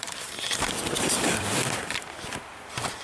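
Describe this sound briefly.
Handling noise of the camera being picked up and moved.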